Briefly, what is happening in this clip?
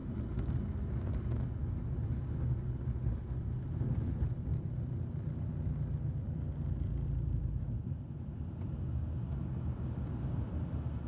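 Jet airliner cabin noise during takeoff.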